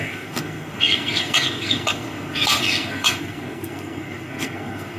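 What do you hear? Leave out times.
Chickens clucking in the background. Later come several sharp knocks and slaps as dough is kneaded by hand in a metal bowl.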